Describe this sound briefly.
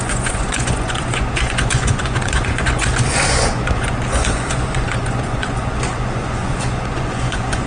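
Computer keyboard keys clicking in irregular runs of typing, over a steady low hum.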